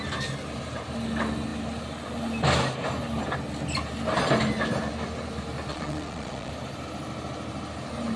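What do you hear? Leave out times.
Caterpillar 320C hydraulic excavator's diesel engine running steadily while it works its bucket on concrete rubble, with several short sharp noises over the engine.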